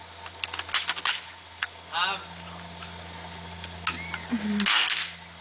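BB gun shots: two sharp cracks a little over half a second in, close together, and a third, louder shot about four and a half seconds in.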